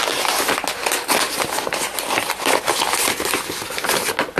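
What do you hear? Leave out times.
Gift-wrapping paper being torn open and crinkled by hand: a run of irregular crackles and small rips.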